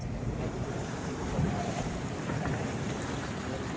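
Wind buffeting the microphone and water rushing and splashing against the hull of a small boat under way across open harbour water, a steady, loud noise.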